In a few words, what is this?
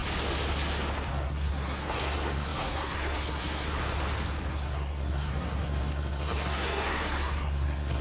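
waves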